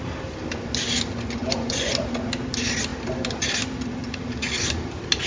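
Vegetable peeler scraping the skin off a raw potato in short, repeated strokes, about two a second.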